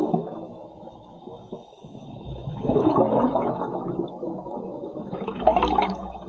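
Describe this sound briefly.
Underwater scuba breathing.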